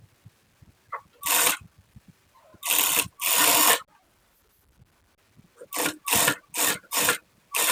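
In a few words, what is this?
sewing machine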